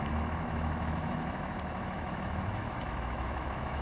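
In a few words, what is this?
fire truck siren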